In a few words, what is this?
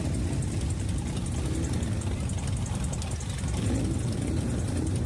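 motorcycle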